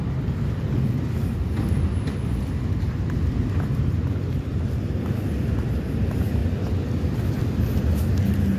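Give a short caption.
Steady low rumble of a docked car ferry heard from its open deck.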